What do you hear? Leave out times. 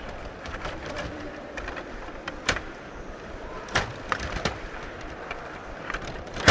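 Rod hockey game in play: irregular clacking and knocking of the plastic puck against the plastic players and boards as the rods are pushed and spun.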